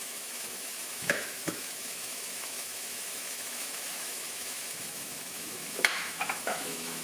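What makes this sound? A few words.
frying sausage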